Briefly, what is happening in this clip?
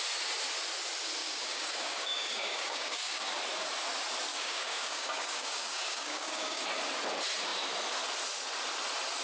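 Loud, steady hissing noise of a hot-forging press cell's machinery, with a few brief knocks and two short louder swells.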